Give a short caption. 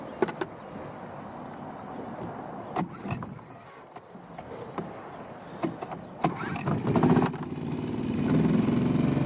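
Small Honda four-stroke outboard motor running as the boat moves across the water.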